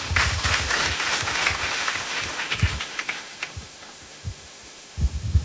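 Light audience applause for about three seconds, dying away, followed by a few low thumps.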